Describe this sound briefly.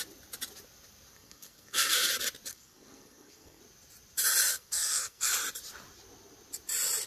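Sharpie chisel-tip permanent marker drawing on sketchbook paper: short strokes, some in quick runs of two or three, with pauses between them.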